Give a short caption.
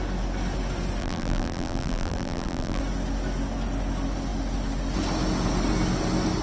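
John Deere 644K wheel loader with a front-mounted snowblower working hard through a snowbank: a loud, steady heavy-machine drone from its diesel engine and spinning blower.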